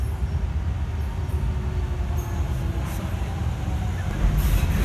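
Docklands Light Railway train running: a steady low rumble with a faint whine, growing louder about four seconds in.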